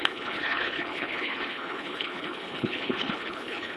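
Bicycle rolling over asphalt: a steady rushing of tyre and riding noise, with a sharp click about a quarter second in and a few lighter ticks from the bike going over bumps.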